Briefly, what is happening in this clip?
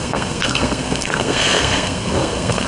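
Soft chewing and biting: small crunches and mouth clicks.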